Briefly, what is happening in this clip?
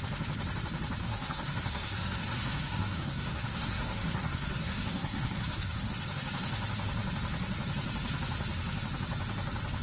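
CH-47 Chinook tandem-rotor helicopter running with its rotors turning, a loud, steady, fast low beat of the blades over the turbine noise.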